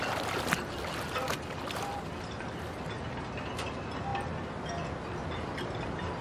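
Lake water splashing as a person wades and swims out through the shallows: a few sharp splashes in the first two seconds, then a steady watery hiss with a few faint ringing tones.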